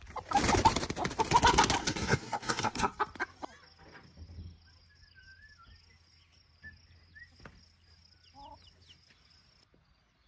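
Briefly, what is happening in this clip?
Chickens clucking.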